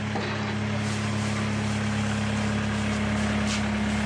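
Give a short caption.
Farm loader's engine idling steadily, a level low hum.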